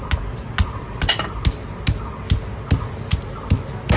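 Stone pestle (nora) tapping a piece of ginger on a flat stone grinding slab (shil), about two sharp knocks a second as the ginger is crushed. Near the end a louder scraping starts as the pestle begins grinding it into paste.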